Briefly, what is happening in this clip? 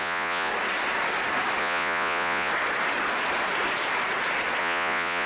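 Concert audience applauding steadily.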